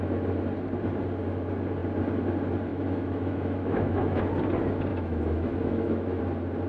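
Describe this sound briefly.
Caterpillar 318C excavator heard from inside its cab: the diesel engine running steadily under work, with scattered knocks and rattles from the cab and boom as the machine digs and swings.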